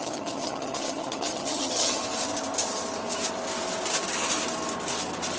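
Soft rustling and light handling noises as the electrospun fibre sample is peeled off the collector and carried away, over a steady hum of lab equipment.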